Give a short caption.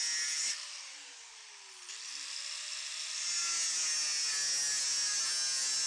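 Angle grinder cutting stainless steel expanded-metal grate.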